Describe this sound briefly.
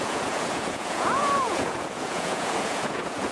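Heavy storm surf breaking and washing in the shallows, with wind buffeting the microphone.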